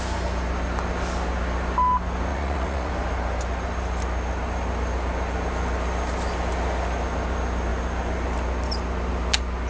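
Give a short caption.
A large diesel engine idling steadily.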